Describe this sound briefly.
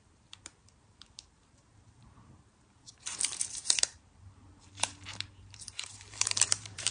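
Clear plastic packaging crinkling and rustling in bursts as it is handled in disposable gloves.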